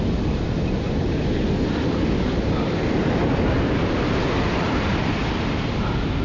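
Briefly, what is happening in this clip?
Ocean surf breaking and foamy wash running up the sand, a steady rushing noise, with wind buffeting the microphone.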